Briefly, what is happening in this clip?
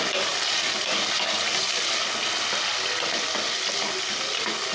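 Chopped onions and green chillies sizzling in hot oil in a pressure cooker, stirred with a wooden spatula that knocks against the pot now and then.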